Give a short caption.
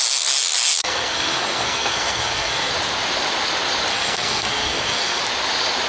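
Shallow river water running steadily, with sloshing from handling a cherry salmon in a landing net.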